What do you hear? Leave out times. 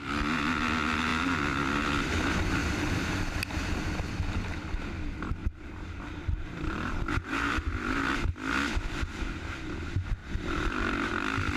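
Off-road dirt bike engine running hard, revving up and falling back again and again as the rider works through the woods. Frequent short knocks and rattles run through it from the rough trail.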